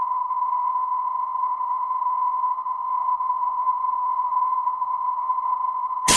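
A steady, unbroken test tone of the kind played with television colour bars. About six seconds in, loud television static hiss comes in over it, and the tone fades out under the hiss shortly after.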